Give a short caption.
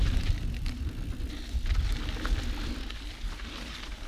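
Mountain bike rolling fast over a dirt trail, with tyre crunch and many small clicks and rattles from the bike, under wind buffeting the camera microphone.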